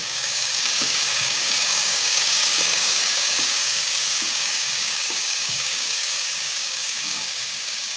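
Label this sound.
frying food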